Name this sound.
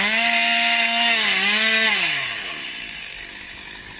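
chainsaw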